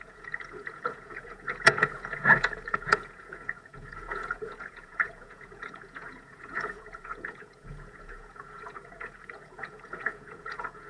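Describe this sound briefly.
Water gurgling and lapping against the hull of a Laser dinghy sailing slowly in light air, uneven and continuous, with a few sharp ticks.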